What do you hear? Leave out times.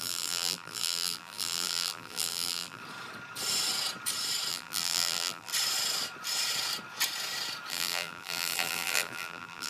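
A wood lathe running with a steady whine while a tool scrapes against the spinning wood in short repeated strokes.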